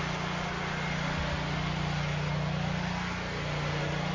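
A steady mechanical drone, like a motor running, with a constant low hum under a noisy wash.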